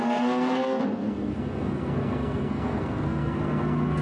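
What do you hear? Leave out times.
Racing car engines at high revs, several cars in turn: revs climb in long pulls and drop back.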